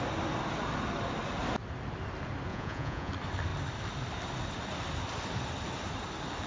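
Steady din of road traffic under a covered roadway. The sound changes abruptly about one and a half seconds in, then carries on as a steady low rumble.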